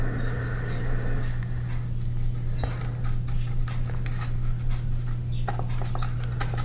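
Paintbrush working acrylic gouache onto sketchbook paper: soft scratchy strokes and light dabs come one after another, over a steady low hum.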